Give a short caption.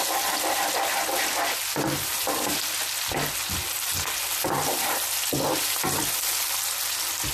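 Chopped onion sizzling in hot oil in a non-stick wok, stirred with a wooden spoon that scrapes and knocks against the pan at irregular intervals. The onion is being sautéed before the garlic goes in, since garlic burns quickly.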